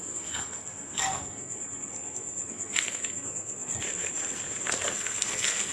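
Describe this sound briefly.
Dry, loose potting soil being scooped and poured into a terracotta pot from a cut plastic bottle: a couple of short scrapes.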